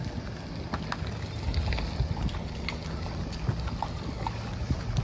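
Tow vehicle running low and steady as it reverses the boat trailer down the ramp into the water, with wind on the microphone and a few faint clicks.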